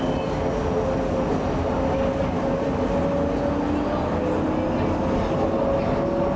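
Tram running along its track: a steady, loud rolling rumble with a few humming tones that rise slowly in pitch.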